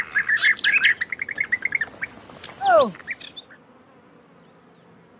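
A flock of bee-eaters calling: a dense run of short, rapid chirps, then one falling call about three seconds in. The calls stop a little before four seconds in.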